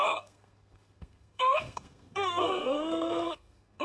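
A man's wailing cry: two short cries, then one long drawn-out wail of over a second that rises a little and holds.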